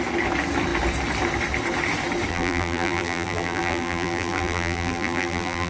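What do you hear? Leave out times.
Chicken drumsticks shallow-frying in hot oil in a frying pan: a steady sizzle with fine crackling as the skin browns and crisps.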